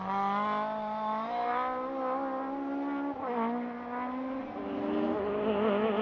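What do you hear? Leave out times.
Four-cylinder engine of a small Toyota hatchback rally car revving hard. Its pitch climbs and drops again and again as it changes gear and brakes for corners, fading somewhat as the car pulls away and coming back loud as it nears.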